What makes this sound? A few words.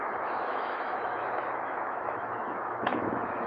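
ambient noise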